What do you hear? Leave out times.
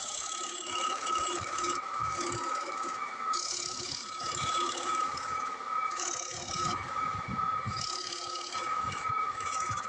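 Wood lathe running with a steady whine while a long-handled gouge cuts into a spinning wooden plate blank.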